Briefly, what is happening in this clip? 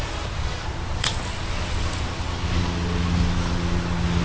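A pitching wedge strikes a golf ball off a bare dirt lie.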